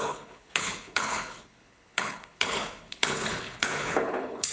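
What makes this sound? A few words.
knocking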